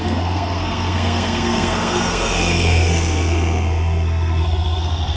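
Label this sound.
road traffic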